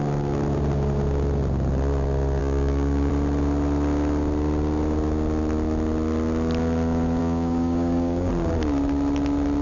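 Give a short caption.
Kawasaki KSR110's small single-cylinder four-stroke engine running hard on track, heard from the rider's helmet with wind rushing over the microphone.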